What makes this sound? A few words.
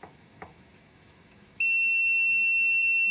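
multimeter beeper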